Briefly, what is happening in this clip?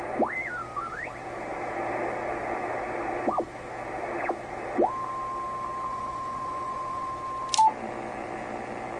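HF transceiver's receiver audio as the tuning dial is swept across the bands.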